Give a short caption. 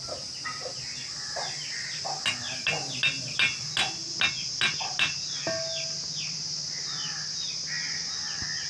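Knife blade striking and chopping into a dried palmyra palm fruit as it is carved.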